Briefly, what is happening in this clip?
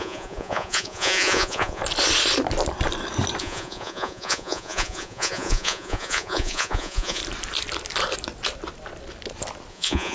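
Close-miked mouth sounds of a person eating curry-soaked rice and chicken by hand: wet chewing and lip-smacking, with many small clicks and several louder, longer mouth noises.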